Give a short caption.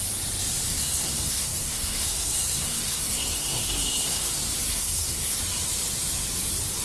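Compressed-air gravity-feed spray gun hissing steadily while spraying primer onto a car's rear bumper.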